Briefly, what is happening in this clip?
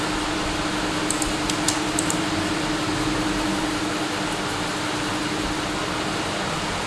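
Steady fan-like room noise, an even hiss with a low hum, picked up by the recording microphone.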